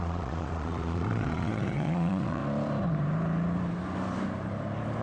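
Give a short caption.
Modified tuner cars accelerating away one after another, their engines revving hard.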